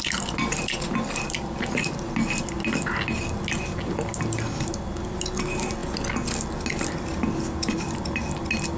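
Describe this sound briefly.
Close-miked eating sounds: wet chewing and smacking of galbi-flavoured bibim-myeon noodles, with chopsticks clicking and scraping on a ceramic plate as the last scraps are picked up, making many short sharp clicks.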